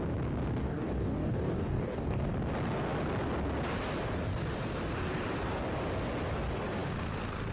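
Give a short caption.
Freefall wind rushing over the camera's microphone during a tandem skydive.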